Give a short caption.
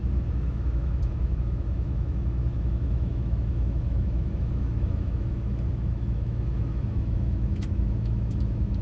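A car driving on a city road, heard from inside the cabin: a steady low rumble of engine and tyres on the road.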